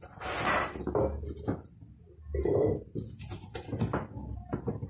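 Small pickling cucumbers (gherkins) being packed into an empty glass jar: a string of irregular knocks and clinks as the cucumbers strike the glass, with the scrape of cucumbers being picked from a plastic bowl.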